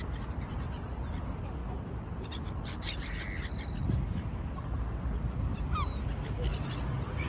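Gulls calling in short, scattered cries over a steady low background rumble.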